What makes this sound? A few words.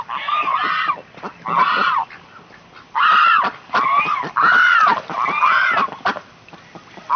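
birds, bees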